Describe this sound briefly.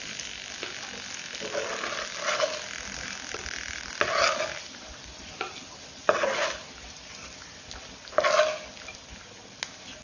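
Halved boiled eggs sizzling faintly in shallow chilli-spiced oil in a nonstick frying pan.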